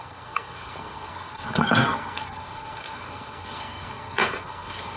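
A man drinking beer from a glass bottle: a short swallowing, breathy sound about one and a half seconds in, then a sharp knock about four seconds in as the glass bottle is set down on a hard surface.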